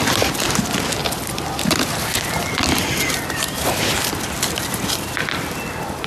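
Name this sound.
footsteps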